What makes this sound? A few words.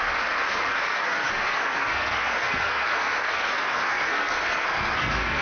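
applause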